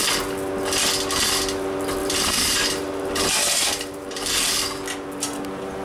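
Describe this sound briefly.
Manual chain hoist being worked by hand.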